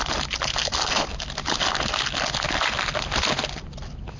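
Foil wrapper of a baseball card pack crinkling and tearing as it is pulled open by hand, a dense crackle that eases off about three and a half seconds in.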